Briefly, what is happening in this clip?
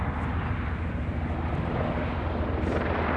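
Loud aircraft engine noise as a plane passes close by, its pitch falling as it goes.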